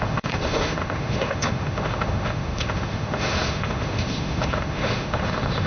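Eating sounds from people having rice and curry by hand: soft chewing and scattered small clicks, with one sharp click about half a second in.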